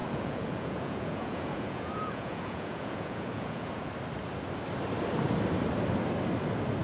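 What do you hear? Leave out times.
Ocean surf breaking and washing up a sandy beach: a steady rush that swells louder a few times as waves come in.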